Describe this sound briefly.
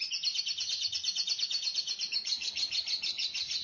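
Fischer's lovebird singing a long, unbroken 'ngekek' chatter.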